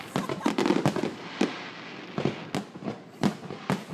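Aerial firework shells bursting in a grand finale: a dozen or more sharp bangs in quick, irregular succession, some nearly overlapping.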